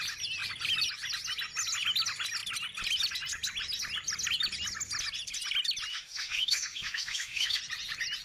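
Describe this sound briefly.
Dense chorus of many small songbirds chirping and twittering at once, with no let-up: a mixed 'noisy birds' lure recording played to attract wild birds for trapping.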